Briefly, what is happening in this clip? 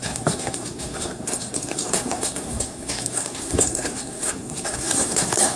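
A cardboard shipping box being opened by hand: cardboard and packing tape rustling and crinkling, with scattered clicks and scissor cuts.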